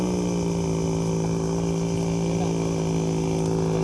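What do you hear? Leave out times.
Small 3 hp two-stroke outboard engine running steadily at low throttle.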